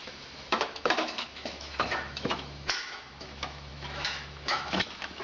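Irregular metallic clicks and light clanks from an engine hoist being jacked up, lifting the engine and transmission out on its chain, over a low steady hum.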